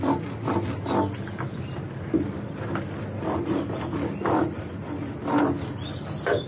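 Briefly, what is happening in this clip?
Mini roller being rolled back and forth over a timber tabletop, laying on hardwax oil.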